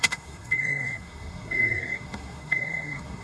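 Smart Start ignition interlock breathalyzer beeping as it initializes, before it will accept a breath sample. It gives one short, high, steady beep about once a second, each about half a second long, with a light click of the handset being handled.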